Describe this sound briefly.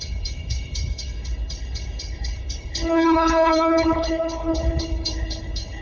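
Diesel freight locomotive sounding its air horn in the grade-crossing pattern of long, long, short, long as it approaches.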